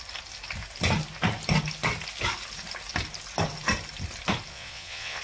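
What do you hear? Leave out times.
Garlic cloves, dried red chillies and green chillies sizzling in hot oil in a frying pan.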